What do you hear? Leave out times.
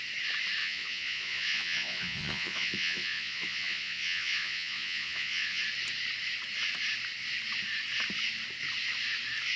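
A steady, high, shrill chorus of night insects.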